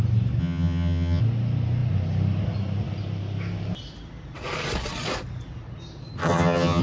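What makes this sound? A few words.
rumble, glass jar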